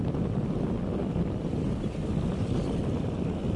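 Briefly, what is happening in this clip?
Wind buffeting the microphone of a moving motorcycle, with the motorcycle's engine running underneath.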